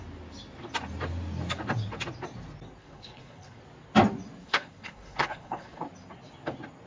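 Scattered clicks and knocks of a hand tool and metal parts being worked under a car's rear suspension, with one sharp knock about three and a half seconds in.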